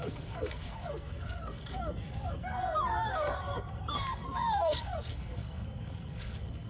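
Puppies yipping and squealing while they play-fight: a string of short calls that fall in pitch, coming thick and fast and loudest in the middle.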